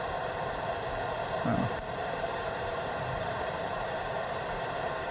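Steady room tone of a lecture hall: an even hiss with a hum in it. A brief faint voice sound comes about one and a half seconds in.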